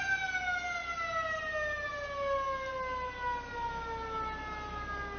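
A siren winding down: one long tone falling slowly and steadily in pitch for about five seconds.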